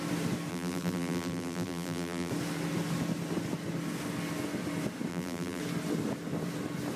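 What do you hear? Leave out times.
Small motorboat under way: its engine's steady hum under loud wind rushing over the microphone, with the rush of water along the hull.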